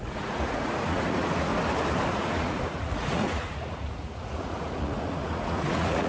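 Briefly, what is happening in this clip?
Small ocean waves breaking on a sandy beach and washing up the shore.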